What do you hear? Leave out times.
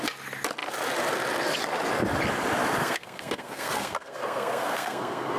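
Skateboard wheels rolling on rough concrete and asphalt, with several sharp clacks of the board striking the ground spread through.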